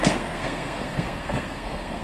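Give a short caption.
Class 158 diesel multiple unit departing: its underfloor diesel engines run under power as the four coaches pass close by, with clicking of wheels over rail joints.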